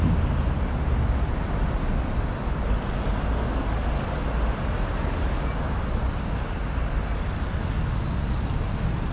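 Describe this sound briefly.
City street traffic passing on a multi-lane road.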